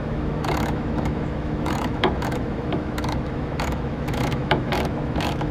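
Socket ratchet with a 10 mm socket clicking in short, uneven runs as it tightens nuts onto the mirror's mounting bolts.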